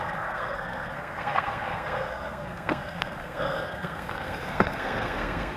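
Wind and tyre noise from a bicycle on the move, a steady rushing rumble with a few sharp clicks and rattles from the bike. It cuts off suddenly near the end.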